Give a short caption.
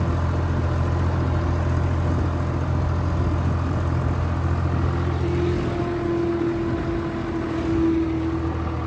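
Swaraj 735 tractor's three-cylinder diesel engine running steadily, heard from the driver's seat.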